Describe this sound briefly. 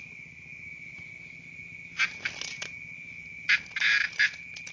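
A steady, unbroken high-pitched insect trill running under everything.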